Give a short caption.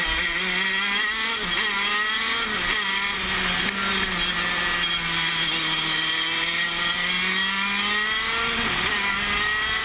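KZ125 shifter kart's 125 cc two-stroke single-cylinder engine at racing speed, recorded onboard. Its pitch climbs and falls again and again through the corners and straights, with a few abrupt breaks in the pitch.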